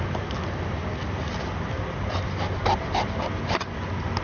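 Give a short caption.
A machete-style knife chopping and shaving the fibrous husk of a trimmed young coconut: a scatter of short, sharp chops and scrapes.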